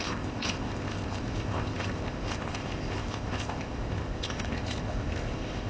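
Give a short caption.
A person sipping a soft drink through a straw from a paper cup, with scattered sharp mouth clicks and smacks.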